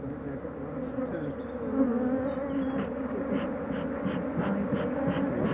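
Many honeybees buzzing around an opened hive, a steady, slightly wavering hum. From about halfway a faint, even ticking, roughly three a second, runs alongside it.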